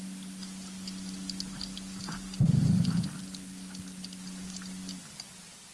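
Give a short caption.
Underwater ambience.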